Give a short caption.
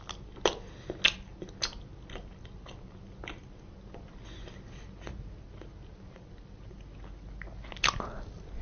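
Close-miked biting and chewing of toasted bread topped with melted mozzarella: sharp, irregular crunches of the toast, coming in clusters, with softer chewing between.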